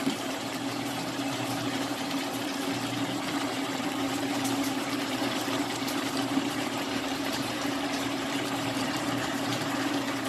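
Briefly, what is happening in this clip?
Chicken pieces sizzling and bubbling gently in their own juices in a pan on an induction cooktop, a steady hiss over a steady low hum.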